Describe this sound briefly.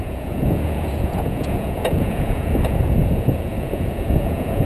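Wind rushing and buffeting over the microphone of a GoPro mounted outside a moving Jeep Wrangler JK, with the Jeep's engine and tyres on sand running underneath.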